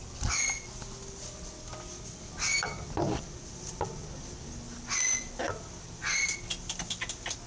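A yellow-naped amazon parrot working at its hanging wooden-block toy with its beak: scattered clicks and knocks, with a few short metallic clinks from the toy.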